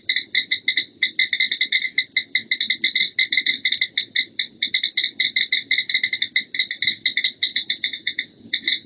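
Smartphone keyboard clicks from rapid typing: a fast, even run of short high ticks at one pitch, thinning out and stopping near the end.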